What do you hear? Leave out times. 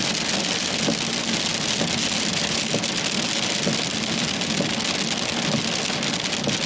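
Heavy rain and hail pelting the car's roof and windscreen, heard from inside the car as a dense hiss dotted with sharp ticks of stones striking.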